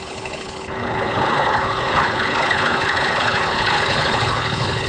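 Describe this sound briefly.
Jet wood lathe running with a steady motor hum.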